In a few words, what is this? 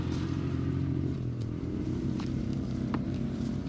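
engine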